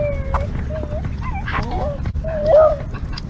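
A small dog whining close to the microphone, in several short whines that rise and fall. A long falling whine opens the run and the loudest comes about two and a half seconds in. Low rumbling movement noise from the dog-mounted camera runs underneath.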